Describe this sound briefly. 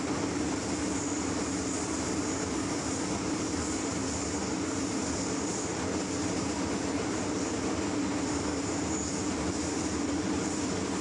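MTR M-Train (Metro-Cammell electric multiple unit) running through a tunnel, heard from inside the carriage: a loud, steady rumble of wheels and running gear.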